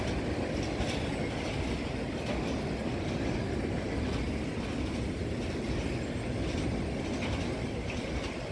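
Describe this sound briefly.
Freight train of tank wagons rolling past.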